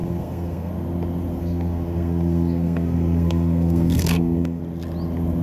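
A steady low mechanical hum runs throughout. Over it, a few sharp taps of a soccer ball being juggled on the foot come from about halfway in. There is one brief loud hiss just after that.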